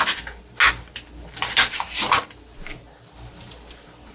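Paper stickers being handled on a planner page with a sticker tool: a handful of short ticks and rustles.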